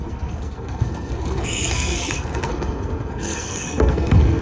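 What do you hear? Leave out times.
Homing pigeons cooing at a rooftop loft.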